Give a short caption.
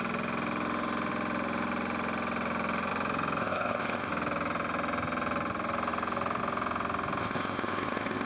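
Walk-behind BOMAG double-drum vibratory roller.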